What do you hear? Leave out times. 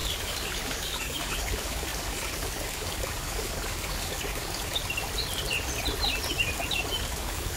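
Shallow water trickling steadily over small stones, with short bursts of bird chirping several times.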